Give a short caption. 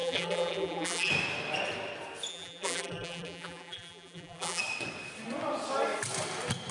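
A sepak takraw ball being kicked back and forth in a rally, a run of sharp smacks echoing around a large hall, with players shouting.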